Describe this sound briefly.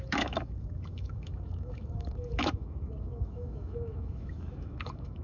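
Snails being picked by hand from shallow water among rice straw: light splashing and dribbling water.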